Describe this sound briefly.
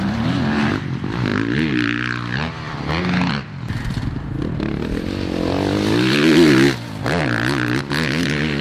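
Motocross bike engines revving hard and falling back as the bikes accelerate out of turns and shift through the gears, in a string of passes that cut off suddenly between shots.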